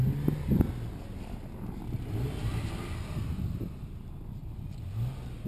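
Toyota FJ Cruiser's 4.0-litre V6 revving in short repeated bursts as the truck pushes through deep snow, with a couple of dull knocks about half a second in.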